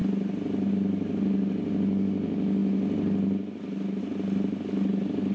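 Tour boat's engine running steadily under way: a low drone whose hum pulses about twice a second, dipping briefly a little past halfway.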